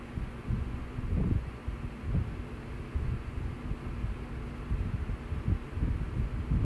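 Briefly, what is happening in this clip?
Steady low hum over an uneven low rumble of background noise, picked up by the microphone.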